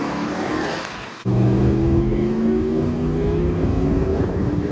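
Ram TRX's supercharged Hellcat V8 accelerating while towing a trailer, its pitch rising, then an abrupt cut about one and a half seconds in to a louder Ram 1500 5.7-litre Hemi V8 pulling the loaded trailer, its pitch climbing slowly.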